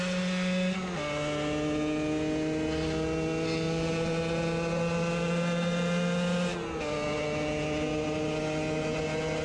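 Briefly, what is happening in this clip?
50cc motorcycle engine running under way.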